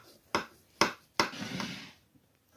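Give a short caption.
Knife cutting through a baked potato and eggplant gratin in a glass baking dish.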